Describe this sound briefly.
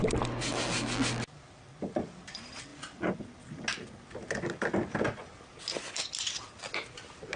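A steady low hum.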